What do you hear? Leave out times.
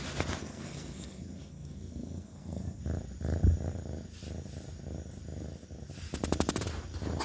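Kitten purring close to the microphone, a steady low rumble.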